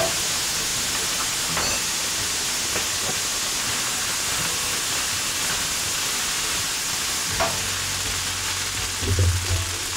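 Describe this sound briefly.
Food sizzling loudly in a non-stick wok as prawns, tomato and onion are stir-fried, with short scrapes and taps of a wooden spatula against the pan.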